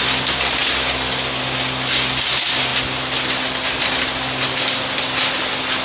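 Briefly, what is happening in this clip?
Masking paper rustling and crackling as masking tape is pulled and pressed down over it.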